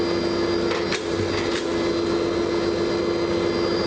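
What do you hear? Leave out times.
Pulverizer (masala grinder) of a C-707 combined mini rice mill running with a steady hum while grinding hard dried turmeric pieces, which crack and crunch against the grinder as they are fed in.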